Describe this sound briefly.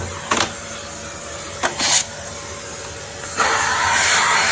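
Plastic housing parts of a canister vacuum cleaner being handled and pulled apart: irregular clicks, knocks and scrapes of hard plastic.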